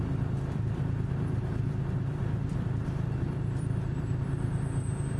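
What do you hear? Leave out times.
Detroit Diesel 6V71N two-stroke V6 of a 1982 GMC Fishbowl bus running, heard from inside the cabin.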